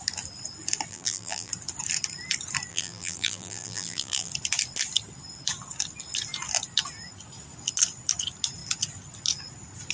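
Live freshwater crab's shell being cracked and pried off with the fingers: a scatter of small, irregular cracks and clicks, with one louder snap about four and a half seconds in.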